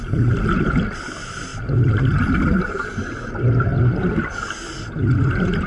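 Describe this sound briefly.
Scuba diver breathing through a regulator underwater.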